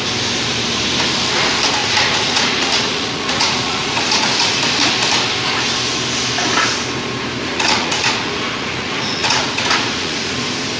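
Steady workshop machinery drone with a low hum. Scattered metal clicks and knocks come as a steel mould plate is lowered onto the guide pins of its mould base and seats.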